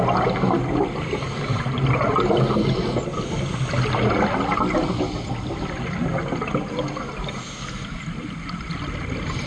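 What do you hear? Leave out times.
Scuba diving underwater, heard through a camera housing.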